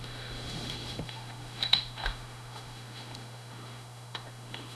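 A few scattered light clicks and taps from handling a couch leg, screw and small handheld screwdriver, two of them close together about two seconds in, over a steady low hum.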